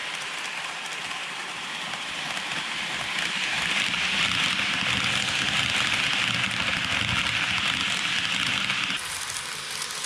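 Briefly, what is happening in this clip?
N gauge model train running on its track: a steady rolling hiss of small wheels on rail that swells as the train passes close.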